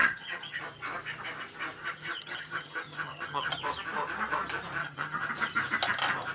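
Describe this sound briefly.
Close-up eating sounds.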